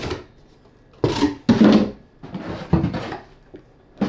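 Cardboard box and moulded pulp packaging insert scraping and rubbing as the insert is pulled out, in about five short bursts with pauses between.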